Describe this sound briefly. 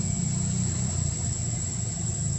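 Steady high-pitched drone of insects in the forest, with a low, uneven rumble underneath throughout, like a distant engine.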